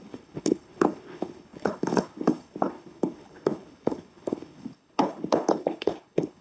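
Hard plastic animal figurines tapped along a plastic-covered table to make them walk: a run of light knocks, about two or three a second, growing busier about five seconds in.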